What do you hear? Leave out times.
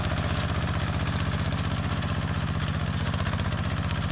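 Single-cylinder diesel engine of a walk-behind tractor converted to a ride-on 4x4, running steadily under load as it pulls a three-disc plough through dry soil. It beats at a fast, even rate with no change in speed.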